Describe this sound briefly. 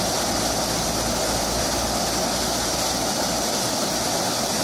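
Steady rush of flowing stream water, an even hiss that does not change.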